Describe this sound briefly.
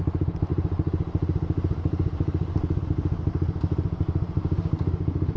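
Motorcycle engine running steadily.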